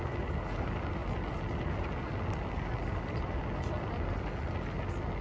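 Sightseeing cruise boat under way: a steady low engine rumble with an even wash of noise over it.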